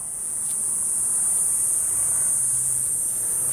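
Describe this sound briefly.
Steady, high-pitched buzzing of insects.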